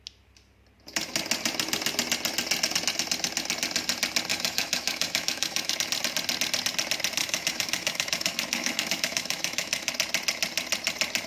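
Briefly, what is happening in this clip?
A homemade solenoid engine.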